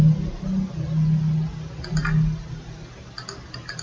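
Computer keyboard keys and mouse buttons clicking: a few clicks about two seconds in, then a quick cluster of clicks near the end, over a low hum during the first half.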